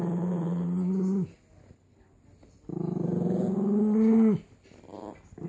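A Chihuahua growls in long, drawn-out growls, three of them with short gaps between, each dropping in pitch as it ends. It is a warning growl: the dog is guarding a bone.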